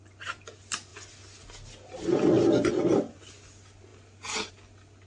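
A person blowing their nose into a paper tissue, one blow of about a second midway, with a few light clicks of spoons against bowls around it.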